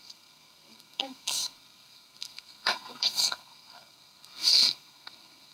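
Small plastic toy figures tapped and set down on a wooden tabletop, a few scattered clicks and knocks. A child's short vocal sound comes early, and a brief hiss about four and a half seconds in is the loudest sound.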